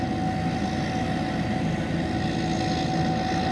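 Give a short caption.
Diesel engines of a Gleaner S78 combine harvesting wheat and a Challenger MT755C track tractor pulling a grain cart alongside it, running steadily under load.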